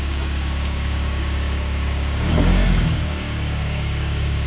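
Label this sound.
engine hum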